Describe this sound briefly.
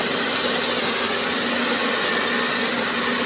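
Crawler rice combine harvester running steadily as it cuts rice.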